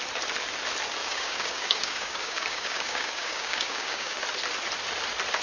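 Steady rain-like hiss with scattered faint ticks and crackles, starting abruptly at the outset and holding an even level.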